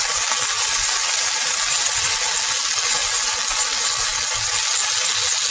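Tofu slices sizzling in hot oil on a grill pan, a steady, even hiss.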